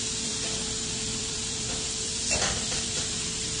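Sausage sizzling in a frying pan with a steady hiss, and a short louder sound about two and a half seconds in.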